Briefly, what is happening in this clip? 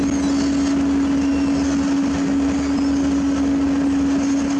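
Hamm HD70 tandem asphalt roller running close by as it rolls over fresh asphalt.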